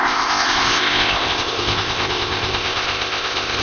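Renault D4F 1.2 petrol four-cylinder engine idling steadily with a knocking running through it. The knock persists with the cleaned spark plugs refitted; the owner suspects cylinder 2, which tested low on compression and had a dodgy spark plug.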